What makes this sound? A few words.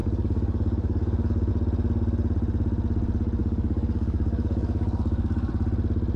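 quad engine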